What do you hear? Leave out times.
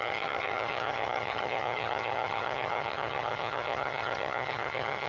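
Sound system of an MTH HO-scale PRR USRA light Mikado steam locomotive (Proto-Sound 3.0) playing rapid steam chuffing through the model's speaker as it runs, mixed with model freight cars rolling over the track. A steady low hum sits underneath.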